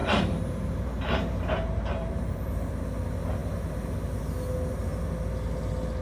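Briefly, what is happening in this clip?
2012 Case CX210B hydraulic excavator's diesel engine running steadily, with a steady whine over it as the hydraulics raise the boom and curl the bucket.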